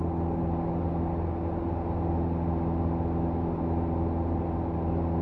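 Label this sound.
airplane engine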